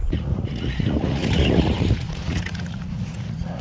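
Wind noise and rustling on the microphone as the camera is moved, loudest in the first two seconds, then settling to a lower steady rumble.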